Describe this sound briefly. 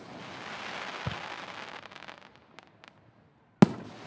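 Aerial firework shells bursting.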